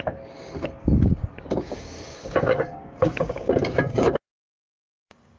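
Clay roof tiles scraping and clattering against each other as they are handled by hand, with a dull thump about half a second in and bursts of sharp knocks after it; the sound cuts off suddenly near the end.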